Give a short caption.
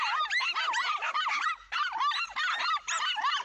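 A pack of dogs barking and yapping nonstop at a cornered lizard, many high-pitched barks overlapping into one dense, frantic chorus.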